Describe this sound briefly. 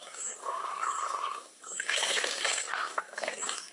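A small songbird bathing in a shallow pond.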